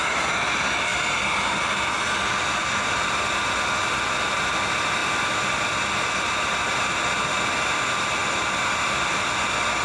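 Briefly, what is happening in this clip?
Handheld electric heat gun running steadily, blowing hot air with a faint steady whine over a fresh coat on a glitter tumbler to dry it.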